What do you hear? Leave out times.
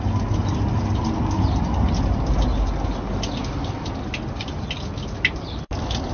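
Water from a drained Truma Ultrastore boiler running out of its frost-valve drain pipe under a motorhome, falling to the ground as irregular drips over a faint low rumble.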